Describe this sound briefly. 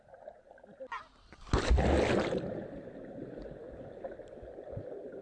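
Muffled swimming-pool water heard from underwater as a person swims.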